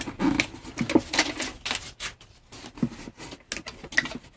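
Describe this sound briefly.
Aluminium foil tape crinkling and scraping as gloved fingers press and smooth it down over holes in a fiberglass casting, in irregular crackles.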